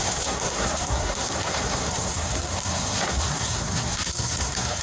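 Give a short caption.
Eggs and bread frying in a stainless steel skillet on a portable butane camp stove, sizzling steadily with scattered small pops and crackles, over a low rumble.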